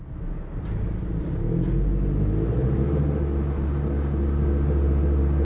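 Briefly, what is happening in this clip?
Audi RS3's 2.5 TFSI five-cylinder turbo engine revving under launch control with the handbrake pulled, in a parking garage.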